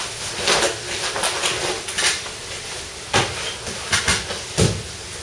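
Handling noise of camping gear being unpacked: rustles, light clicks and soft knocks as nylon pouches and packaged items are pulled from a backpack and set down on carpet, with a few louder knocks about three, four and a half and five seconds in.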